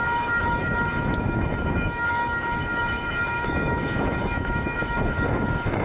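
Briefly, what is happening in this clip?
Railroad grade-crossing bell ringing over the rumble of a train.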